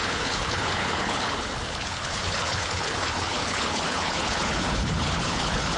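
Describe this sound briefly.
Heavy rain falling steadily on a wet concrete courtyard, an even hiss throughout.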